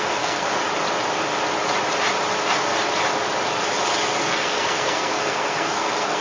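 Shredded-potato cakes and sausages sizzling steadily on a hot griddle tray, with a few light taps and scrapes of a metal spatula. A faint steady hum runs underneath.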